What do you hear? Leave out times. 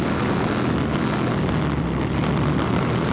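Four-wheeler (ATV) engine running steadily at cruising speed.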